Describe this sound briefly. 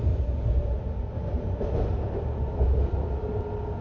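Steady running noise inside a moving passenger train: a low rumble of wheels on rails, with a steady whine running through it.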